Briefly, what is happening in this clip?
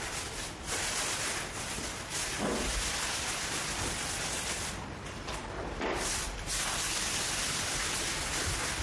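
Hand-held sponge scrubbing a wet wooden parquet floor: a scratchy rubbing in repeated strokes with short pauses, and a few light knocks.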